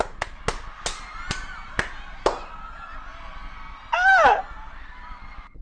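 A person clapping her hands about nine times, the claps slowing and thinning out over the first two and a half seconds. About four seconds in comes a short, loud, excited squeal that rises and then falls in pitch.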